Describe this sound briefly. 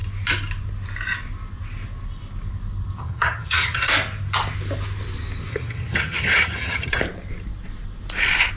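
A metal knife clinking and scraping on ceramic plates while a sponge cake and jelly are cut and served: scattered sharp clicks and short scrapes over a steady low hum.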